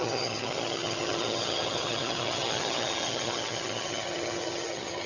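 Miter saw with a fine-tooth finish blade running and slowly cutting a 45-degree miter through a wood strip. Near the end the motor is let go and the blade starts to wind down in a falling whine.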